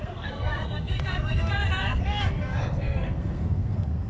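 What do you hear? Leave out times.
Players' voices shouting and calling across a football pitch during play, several calls overlapping, over a steady low rumble.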